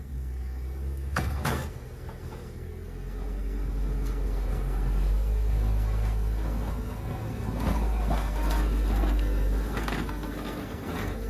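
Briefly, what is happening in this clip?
Caterpillar 906H compact wheel loader's diesel engine running steadily while it maneuvers with a snow pusher.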